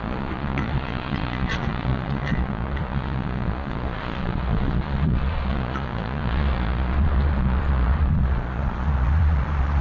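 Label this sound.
wind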